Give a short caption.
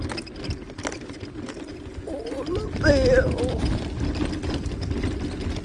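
Mobility scooter's electric drive motor whining steadily as the scooter rolls over grass, with many small clicks and rattles from the body.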